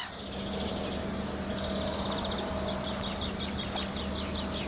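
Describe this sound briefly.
Wild birds singing and calling, many short chirping phrases.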